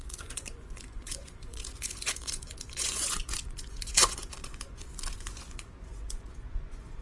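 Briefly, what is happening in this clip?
Foil wrapper of a Bowman Draft baseball card pack crinkled and torn open by hand.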